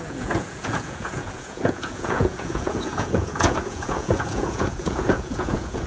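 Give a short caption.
Toboggan sleds rattling and clattering as they run down a steel slide chute, with a quick, irregular string of knocks.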